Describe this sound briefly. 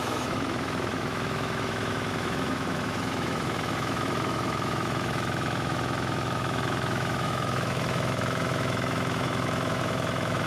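Engine-driven grass chopper running steadily while grass stalks are fed into its hopper and chopped.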